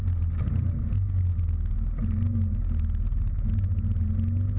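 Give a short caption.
CFMOTO Gladiator X8 ATV's V-twin engine pulling the machine over gravel and grass, its revs rising and falling again and again, over a heavy low rumble.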